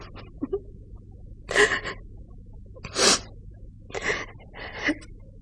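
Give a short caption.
A woman's breathy gasps and sighs, about six short breaths at irregular intervals.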